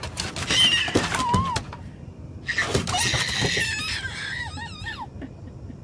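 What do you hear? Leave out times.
A toddler shrieking with laughter: several high-pitched squeals.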